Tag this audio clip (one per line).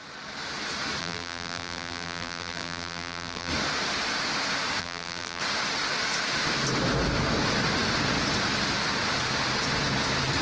field-recording
thunderstorm
lightning
rain
thunder
weather
rainstorm
wind
nature